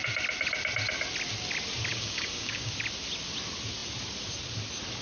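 White stork clattering its bill: a fast, even run of hollow clacks, about ten a second, that dies away after a second and a half, followed by a few faint scattered clicks.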